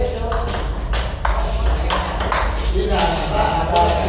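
Table tennis ball striking paddles and the table: a string of sharp clicks a fraction of a second apart.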